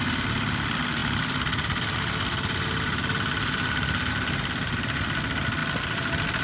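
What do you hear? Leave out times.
Diesel engines of two-wheel walking tractors running steadily under load with a low chugging beat, hauling trailers of rice sacks across the field.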